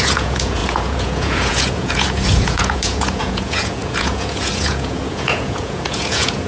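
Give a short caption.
Silicone spatula mixing sugar into softened cream cheese in a ceramic bowl: faint scraping, with scattered light taps of the spatula against the bowl.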